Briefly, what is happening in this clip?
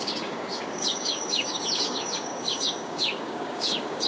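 Small birds chirping in rapid, continual runs of short high notes, over a steady distant city hum.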